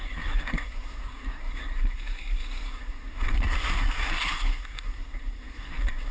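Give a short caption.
Skis sliding over snow, a swishing hiss that swells in surges with the turns, over the rumble of wind buffeting the microphone.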